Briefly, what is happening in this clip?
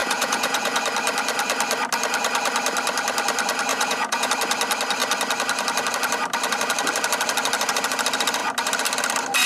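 Ink-tank sublimation inkjet printer printing a page.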